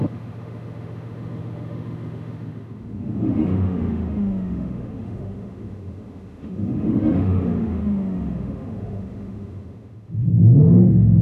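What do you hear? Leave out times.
2021 Ford F-150's 5.0L V8 running through a Flowmaster Outlaw cat-back exhaust with a Super 10 muffler.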